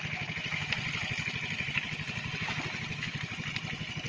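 A small engine running steadily with a fast, even chug.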